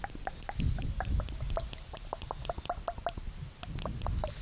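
Wet mouth sounds close to the microphone: a rapid, irregular run of tongue clicks and lip smacks.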